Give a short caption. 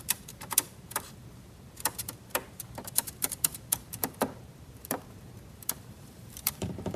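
Cockatiel's toenails tapping on a hard plastic dollhouse floor as it walks about.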